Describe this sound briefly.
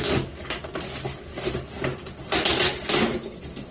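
Paper and plastic shipping packaging rustling and crinkling as it is pulled apart by hand.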